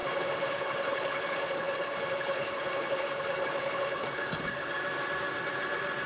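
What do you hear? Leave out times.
Engine lathe running and turning down the outside diameter of an aluminum blank: a steady pitched whine over the hiss of the cut.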